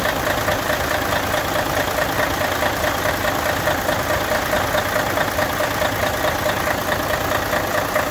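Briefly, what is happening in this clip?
Mercedes-Benz Actros 2641's V6 diesel engine idling steadily, heard up close in the engine bay.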